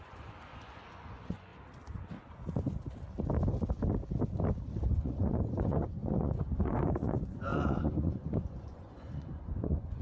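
Footsteps on wood-chip mulch and loose piled dirt: a run of uneven steps starting about three seconds in.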